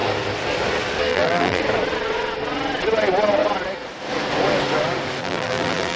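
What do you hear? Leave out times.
CB radio receiver tuned to 27.285 MHz on the 11-metre band, with several distant stations talking over each other, garbled and hard to make out, under static and steady whistle tones.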